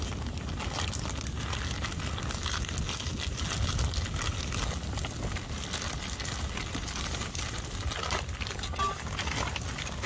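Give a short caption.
Plastic zip-top bag crinkling and rustling in irregular bursts as dough is squeezed and kneaded inside it by hand, over a steady low wind rumble on the microphone.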